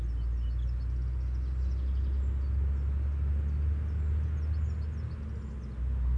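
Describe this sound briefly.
Outdoor ambience.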